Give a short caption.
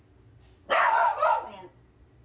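Dog barking.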